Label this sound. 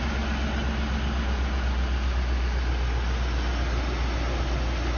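truck engine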